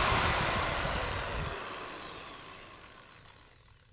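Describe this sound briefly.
Small electric drill drilling into the wooden frame of a bird cage being repaired.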